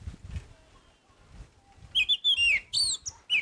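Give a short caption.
Orange-headed thrush singing.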